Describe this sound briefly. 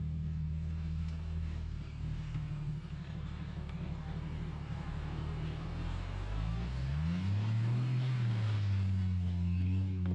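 Jeep Cherokee XJ's engine revving as it drives through mud and slush.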